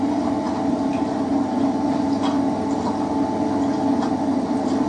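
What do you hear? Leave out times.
A running saltwater reef aquarium: a steady, even hum from its pumps with water moving and trickling at the surface, and a few faint ticks.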